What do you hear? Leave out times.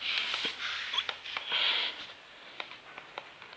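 Handling noise from a PCP air rifle being turned over in the hands: scattered small clicks and knocks.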